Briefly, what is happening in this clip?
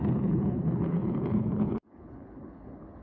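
Jet engine roar from a tailless military jet aircraft passing overhead, loud and steady.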